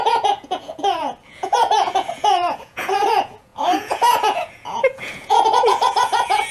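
A baby laughing with a high voice in repeated fits with short pauses. About five and a half seconds in comes a run of quick ha-ha-ha pulses.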